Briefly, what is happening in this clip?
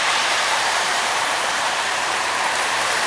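Lionel NW2 diesel model train: its horn sounds in two blasts.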